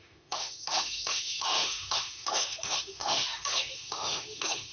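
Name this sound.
stirring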